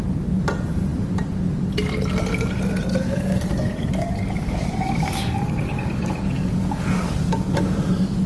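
Water poured from a glass flask into a tall glass graduated cylinder. The filling note starts about two seconds in and rises steadily in pitch as the cylinder fills, then fades out near seven seconds.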